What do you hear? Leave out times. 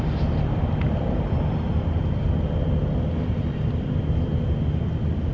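Steady low outdoor background rumble, like distant traffic.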